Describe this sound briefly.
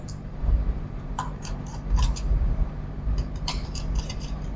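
Scattered light metallic clicks and ticks of a precision screwdriver and small screws being handled while the logic-board screws of an opened MacBook Pro A1707 are taken out, over a low steady hum.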